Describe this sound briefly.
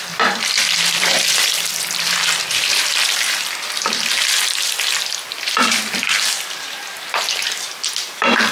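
Spaghetti in tomato sauce sizzling in a hot pan as it is tossed and stirred with wooden spoons: a steady hiss, with scattered knocks of the spoons against the pan.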